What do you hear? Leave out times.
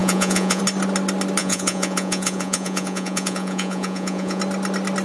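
A chipping hammer rapidly tapping slag off a freshly laid stick-weld bead on steel plate: a dense run of sharp metal-on-metal knocks over a steady hum.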